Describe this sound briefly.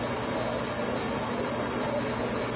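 OMAX ProtoMax abrasive waterjet cutting steel plate: a steady, high-pitched hiss from the jet with a steady low hum beneath.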